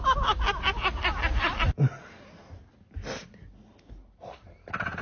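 A person laughing in a quick, even run of "ha-ha" sounds, about six a second, which stops abruptly about two seconds in. Then it is quiet, with a couple of short hisses.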